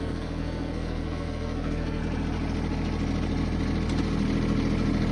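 Branson 2610H compact tractor's three-cylinder diesel engine running steadily while the backhoe's stabilizer legs are lowered hydraulically to press on the ground, growing slowly louder.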